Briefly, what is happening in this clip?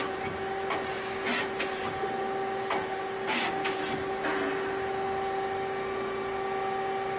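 Mazak Multiplex 4200 twin-spindle CNC lathe running with a steady mechanical hum and a constant whine.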